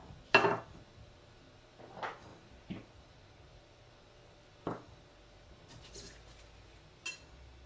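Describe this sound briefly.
About eight scattered knocks and clinks of small hard objects being handled and set down on the work table.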